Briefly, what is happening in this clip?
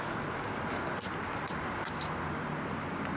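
Scattered small clicks and taps of a Phillips screwdriver and fingers on screws and the plastic underside of an HP laptop as the memory cover is screwed down, over a steady low hiss.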